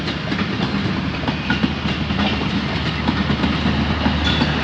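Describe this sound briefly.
Pakistan Railways passenger coaches running past at speed, with steel wheels giving a steady rumble and a clickety-clack over the rail joints.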